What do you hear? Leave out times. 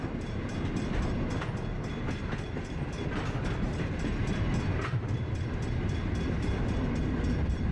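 Container wagons of a long freight train rolling past: a steady rumble of wheels on rail, with frequent sharp clacks as the wheels cross rail joints.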